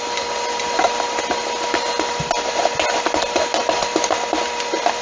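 Wooden rolling pin rolling out pie dough on a floured steel counter, giving irregular light clicks and knocks several times a second, over a faint steady hum.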